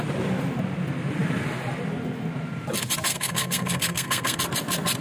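Socket ratchet clicking rapidly and evenly, about six or seven clicks a second, as a bolt on the car's underbody is turned; the clicking starts about three seconds in. Before that there is a steady low hum with handling noise.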